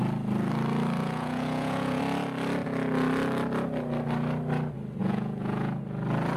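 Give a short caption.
Off-road trial 4x4 engines revving hard and labouring under load, the pitch rising and falling as the throttle is worked.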